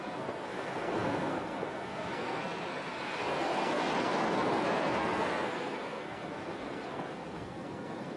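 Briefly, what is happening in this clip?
Small sea waves breaking and washing up a sand-and-pebble beach.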